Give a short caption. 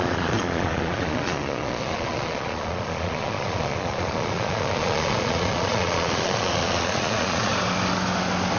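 Vintage farm tractors driving past in a procession, their engines running steadily.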